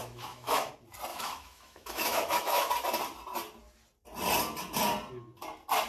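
Repeated rough scraping or rubbing strokes on a hard surface, some short and a few lasting about a second, with a brief pause a little after the halfway point.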